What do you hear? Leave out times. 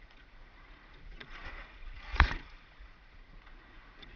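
A sculling boat being rowed at a low, steady stroke rate, about 19 strokes a minute. Each stroke brings a sharp clunk of the sculls turning in their oarlocks, ten in all, over a steady hiss of water and air.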